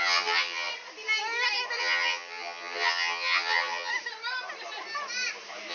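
Several young children's high voices chattering and shouting over one another.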